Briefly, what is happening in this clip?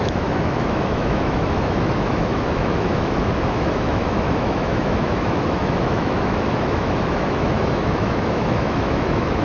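Steady rush of shallow river water flowing over rocks, a constant even noise that does not let up.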